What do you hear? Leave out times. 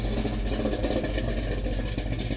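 Truck's V8 engine, fitted with a COMP Cams Thumpr hydraulic roller cam, running steadily at idle as it warms up toward operating temperature.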